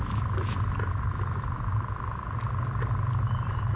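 Steady evening chorus of calling frogs and insects over a low, steady hum, with a few faint clicks.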